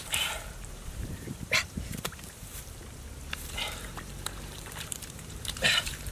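Bare hands digging and scraping in wet mud among grass, giving short, irregular wet squelches and scrapes with a few sharp clicks.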